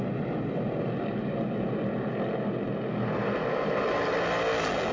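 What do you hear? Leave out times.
Racing stock cars' V8 engines running at full speed on the track.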